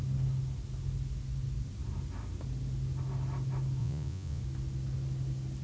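Steady low background hum, with faint murmured voices in the room from about one and a half seconds in.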